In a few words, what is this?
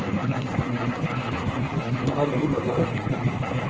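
boat engine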